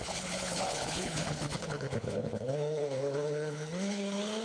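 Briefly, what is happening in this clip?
Rally car engines at full effort. A Škoda Fabia rally car accelerates away out of a hairpin with its engine pitch rising. After a cut comes a rougher, crackling stretch.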